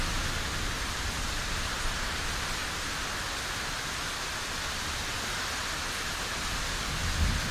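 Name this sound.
rain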